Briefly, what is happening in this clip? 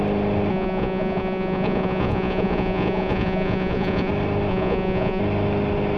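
Outboard motor running steadily at speed, a constant hum over the rush of the boat's wake and wind.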